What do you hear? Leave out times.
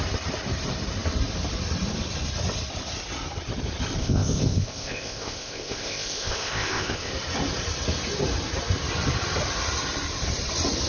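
SNCF 241 P 17 steam locomotive and tender rolling slowly over the rails.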